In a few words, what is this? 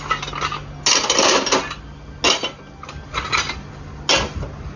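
scrap metal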